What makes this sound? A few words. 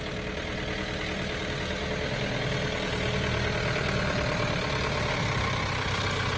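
truck engine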